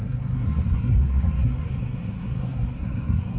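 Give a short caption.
A steady low mechanical hum, like an engine running at idle, holding the same pitch throughout.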